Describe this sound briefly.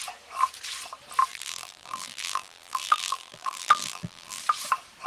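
Stone roller crushing and grinding dry and green chillies on a stone grinding slab (shil-nora).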